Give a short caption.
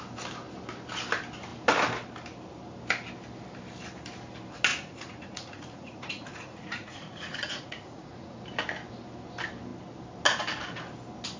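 Metal hand tools and parts being picked up and handled, giving scattered clinks and clatters at irregular intervals.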